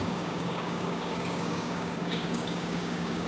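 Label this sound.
cappings melter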